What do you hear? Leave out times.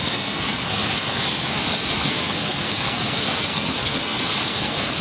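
Mountain river rushing through whitewater rapids over boulders: a loud, steady rush of water.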